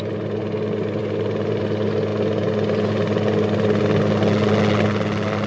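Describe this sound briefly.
Helicopter overhead.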